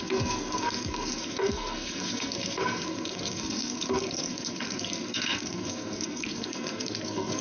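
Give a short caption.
Chopped garlic sizzling steadily in hot cooking oil in a pot while being stirred.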